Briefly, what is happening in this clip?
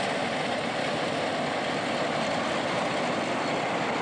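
Farm tractor engines running under load as tractors with mounted corn pickers harvest standing corn.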